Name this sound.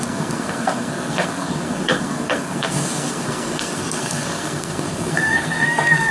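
chicken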